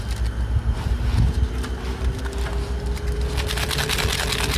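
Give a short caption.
Plastic wrapping and the paper lid of an instant cup-noodle being crinkled and peeled back by hand.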